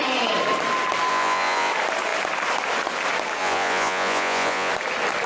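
Audience applauding, with one person nearby clapping steadily at about three claps a second.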